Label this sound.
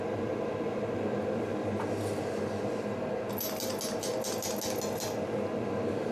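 fan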